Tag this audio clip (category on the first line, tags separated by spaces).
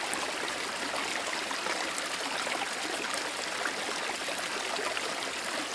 Sound effects > Natural elements and explosions
brook creek field-recording MV88 Shure stream water